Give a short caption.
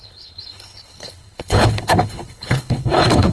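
A latched storage box at the back of a van being opened: a couple of clattering, scraping handling noises.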